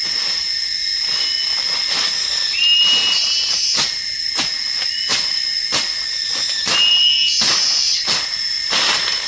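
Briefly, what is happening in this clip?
Forest insects keeping up a steady high-pitched drone.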